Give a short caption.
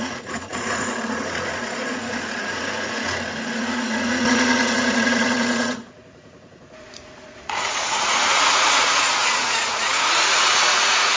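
Wood lathe running with a scraper cutting the spinning hawthorn-burl and epoxy resin platter, the motor humming steadily under the cutting noise.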